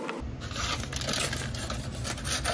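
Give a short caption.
Aluminium foil being crinkled, torn and folded by hand, a run of crackles and small clicks, with light taps and scrapes of small metal tools on a tabletop.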